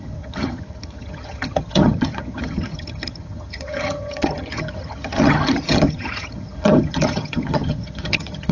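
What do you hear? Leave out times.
Water lapping against the hull of a small outrigger fishing boat, with wind on the microphone and scattered knocks and thumps on the boat.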